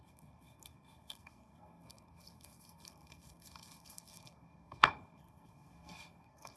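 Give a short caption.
Raw beef fat and membrane being pulled and cut away from a whole tenderloin on a wooden cutting board.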